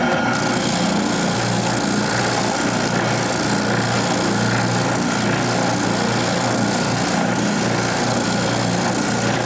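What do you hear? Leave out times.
Spindle sander running steadily, its motor humming, while the wooden handle of a meat cleaver is pressed against the sanding drum to shave it down to a slimmer profile. The rasp of wood on the drum eases off briefly a few times as the handle is lifted and worked again.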